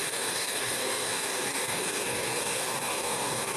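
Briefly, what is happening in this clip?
Twin Soloviev D-30-10V turbofan engines of an M-55 Geophysica running as the aircraft taxis: a steady jet rush with a high turbine whistle whose pitch drifts a little.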